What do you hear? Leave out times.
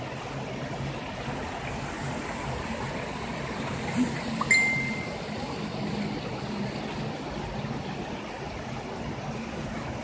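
Mountain creek running steadily over rocks and small cascades.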